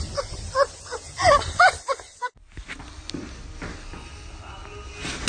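A woman laughing in short, rising-and-falling bursts for about two seconds. A quieter stretch follows, and a sudden loud noise comes near the end.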